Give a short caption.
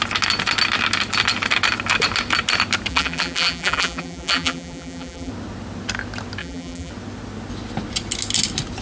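Small metal clicks and scrapes of a screwdriver tightening the terminal screws of a wall outlet, with the wires and outlet being handled.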